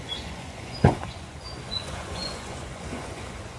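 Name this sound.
knock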